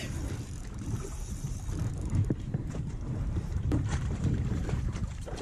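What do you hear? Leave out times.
Fishing boat running on the sea: a steady low motor rumble with water knocking and splashing against the hull, and wind on the microphone.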